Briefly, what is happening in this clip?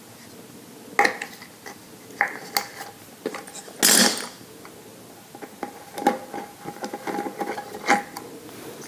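Brass tap headgear and chrome tap parts being handled and screwed back together: light metallic clicks and scraping.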